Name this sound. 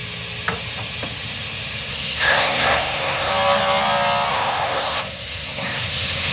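table saw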